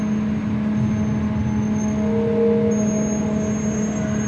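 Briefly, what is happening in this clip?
Transit buses running in an enclosed bus terminal.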